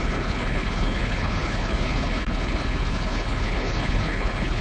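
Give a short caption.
Helicopter cabin noise heard from inside: a steady, loud drone with a deep hum underneath and a faint steady whine above it.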